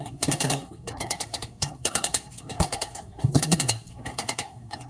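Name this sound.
ratchet strap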